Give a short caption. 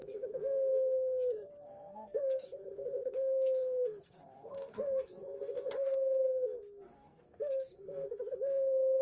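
Domestic ringneck doves (Barbary doves) cooing, one low coo after another with hardly a pause, the calls at times overlapping.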